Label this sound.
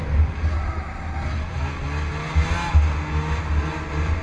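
snowmobile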